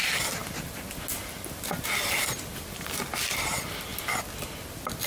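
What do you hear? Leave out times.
Hand cutting and scraping work.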